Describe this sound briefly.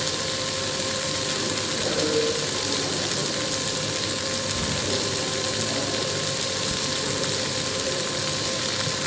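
A steady hiss with a faint constant hum from a small electric motor.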